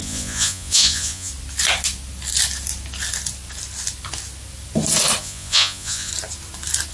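Wooden spoon scooping and pressing sticky chocolate-coated cornflakes into a small glass bowl: faint crisp crackling of the flakes with a few scattered taps and clicks, the loudest a little past the middle.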